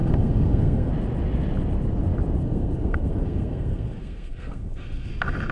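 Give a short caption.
Steady, loud wind buffeting the microphone of a selfie-stick camera as the paraglider flies, a low rushing noise without pauses.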